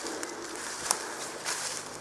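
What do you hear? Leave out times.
Footsteps of a person walking through tall grass and ferns.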